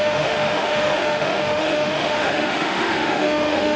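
Ordinary 220-volt DC motor running steadily on a test bench: a continuous whir with a steady whine held at one pitch.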